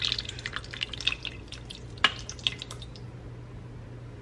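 Tamarind juice poured from a cup into a pot of cooking vegetables, the thin stream thinning out into scattered drips over the first three seconds, with one sharp tap a little after two seconds in.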